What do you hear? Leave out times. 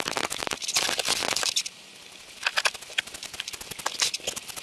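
Quilting fabric being handled.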